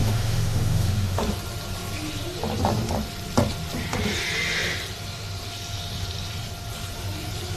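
Chicken, onion and tomato masala sizzling in a wok over a gas flame while being stirred with a spatula, which knocks and scrapes against the pan several times. The sizzle briefly gets louder about four seconds in.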